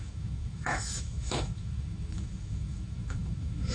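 Tarot cards being drawn from the deck and laid out: two sharp snaps about half a second apart near the start, then a faint click later.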